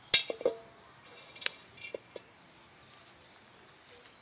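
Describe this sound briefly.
Metal wok set down on stones over a wood fire.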